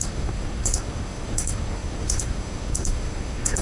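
Computer mouse clicking: six pairs of quick, sharp clicks, about one pair every 0.7 seconds, as an on-screen switch is toggled on and off.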